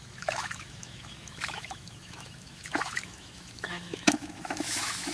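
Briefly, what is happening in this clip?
Shallow water trickling and sloshing.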